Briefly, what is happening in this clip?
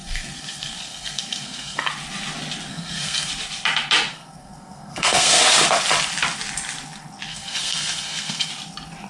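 Gritty bonsai soil mix being scooped from a bowl with a plastic scoop and poured into a bonsai pot around the roots.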